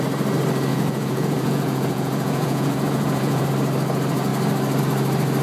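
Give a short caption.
Helicopter's rotor and engine running steadily: a loud, unbroken drone built on a strong low hum.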